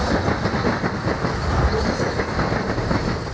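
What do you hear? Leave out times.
Freight train of covered hoppers and tank cars rolling past at close range, its steel wheels clattering steadily on the rails.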